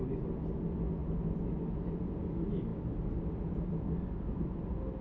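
Inside a JR Hokkaido 733-series electric train running at speed: a steady rumble of wheels on the rails, with a faint constant hum from the running gear.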